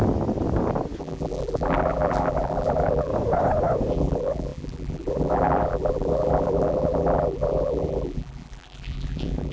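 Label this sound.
wind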